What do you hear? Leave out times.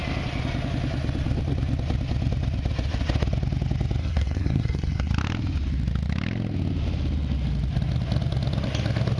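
2008 Harley-Davidson Ultra Classic Electric Glide's Twin Cam 96 V-twin running through Crusher aftermarket mufflers, with a deep pulsing exhaust beat.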